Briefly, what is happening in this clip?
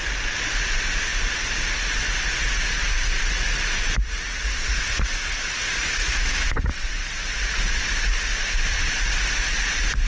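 Waterfall and whitewater rushing loudly and steadily in a narrow canyon.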